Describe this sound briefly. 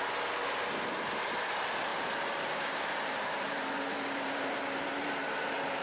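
T-150K wheeled tractor's diesel engine running steadily under load as it pulls a five-bottom mouldboard plough through the soil, with mechanical clatter from the tractor and plough.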